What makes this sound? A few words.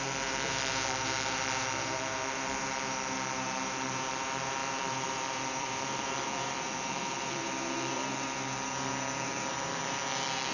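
quadcopter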